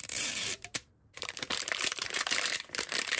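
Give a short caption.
Hands tearing and peeling the crinkly plastic wrap off an L.O.L. Surprise Mini Sweets ball.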